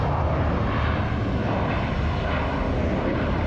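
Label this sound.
jet airliner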